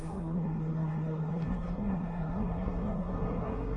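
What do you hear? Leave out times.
In-cabin sound of a 2022 Toyota GR86's flat-four engine running at a steady pitch at high speed, with wind and road hiss.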